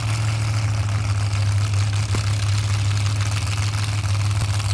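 Mud-bog pickup truck's engine idling steadily, a low, even rumble.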